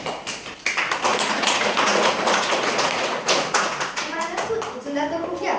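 Audience of children and adults clapping, starting about a second in and dying away after about four seconds, with voices coming in near the end.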